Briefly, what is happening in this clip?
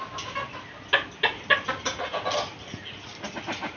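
Chickens clucking.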